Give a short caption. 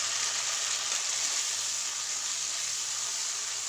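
Chopped tomatoes frying in hot oil with fried onion and garlic in a metal kadhai: a steady sizzle. A ladle stirs through it, clicking against the pan a few times.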